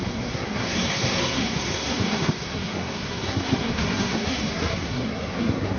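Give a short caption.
Intermodal container wagons of a freight train rolling past, a steady rumble of wheels on rail with high-pitched wheel squeal coming and going.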